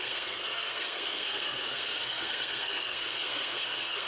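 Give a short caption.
Forced-air pet dryer blowing through its hose and nozzle onto a dog's coat: a steady rushing hiss of air over a low motor hum, rising and falling a little as the nozzle is moved over the fur.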